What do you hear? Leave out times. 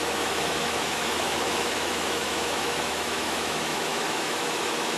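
A 1960s four-seat light airplane's piston engine and propeller, heard inside the cabin in flight.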